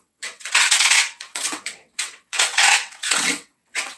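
Long latex modelling balloons squeaking and rubbing against each other as they are twisted together, in about five short scratchy bursts.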